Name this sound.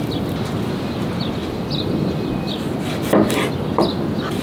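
chopping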